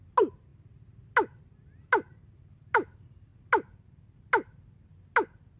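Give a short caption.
Recorded bird call played through a bird-trapping amplifier's horn loudspeaker.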